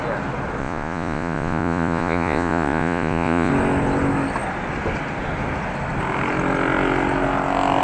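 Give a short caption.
Steady rush of wind and tyre noise on a microphone carried on a moving bicycle.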